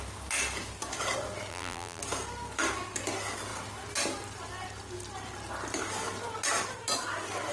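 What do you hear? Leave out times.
Metal spoon stirring thick cooked tomato chutney in a metal saucepan, scraping and clinking against the sides and bottom of the pan at irregular intervals.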